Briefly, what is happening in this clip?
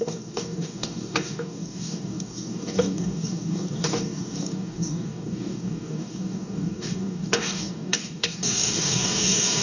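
A serving spoon scraping and knocking on a nonstick frying pan and bowls as fried rice is scooped out, in many short scrapes and taps.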